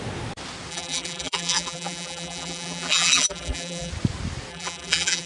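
A steel ladle scooping curry in a steel wok, clinking and scraping against the metal. The loudest clatter comes a little over two and a half seconds in and a smaller one about five seconds in.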